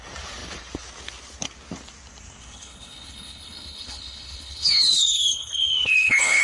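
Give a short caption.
Funke Silber Heuler (FLH-2) P1 howler firework.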